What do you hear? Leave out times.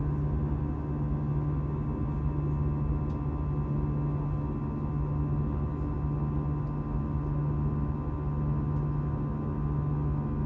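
Jet airliner engines running steadily, heard from inside the passenger cabin: a constant low hum with fainter steady tones above it over a wash of noise.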